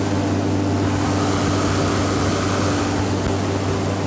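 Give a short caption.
Boat's motor running steadily with a deep, even hum. Wind and water hiss swells at times.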